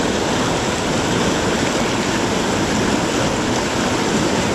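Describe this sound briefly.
Steady rushing of a small, fast-flowing river running over rocks close by.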